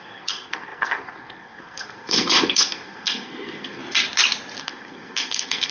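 Crab leg shells cracking and snapping as they are broken apart by hand: scattered sharp cracks, with a quicker run of them near the end.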